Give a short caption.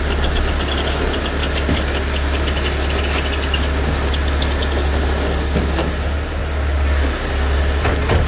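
Heavy rotator tow truck's diesel engine running steadily, a constant low drone, with scattered light clicks and rattles over it.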